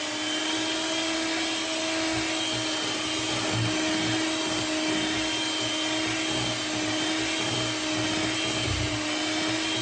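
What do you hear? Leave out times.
Electric stand mixer running at a steady speed, its beaters whipping a thick cream in the bowl: a continuous motor hum with a whine that holds one pitch throughout.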